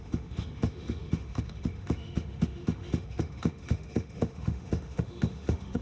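Pestle muddling lime pieces and mint leaves in a small steel cup: quick, even knocks at about four a second, stopping near the end, over a steady low hum.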